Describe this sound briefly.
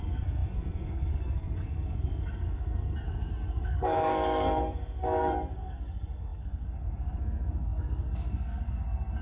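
Union Pacific diesel freight locomotives pulling a double-stack container train, with a steady low rumble throughout.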